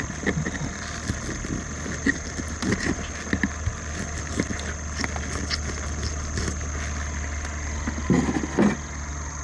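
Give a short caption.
A bluegill being cut up by hand into flapper catfish bait on a plastic cooler lid: scattered small clicks, scrapes and knocks of the metal tool and the fish against the lid. A steady high thin whine and a low hum run underneath.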